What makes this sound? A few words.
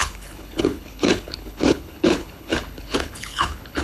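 ice chewing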